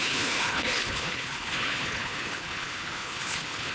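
Gloved hands rummaging through loose soil, dry grass and small stones: faint rustling with scattered small clicks and scrapes.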